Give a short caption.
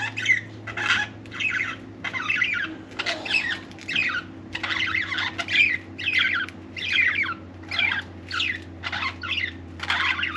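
Budgerigar chattering and warbling, a rapid, unbroken run of short chirps.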